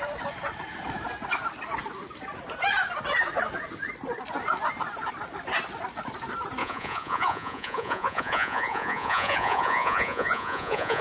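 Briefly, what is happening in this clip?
A flock of game fowl, roosters and hens, clucking and calling.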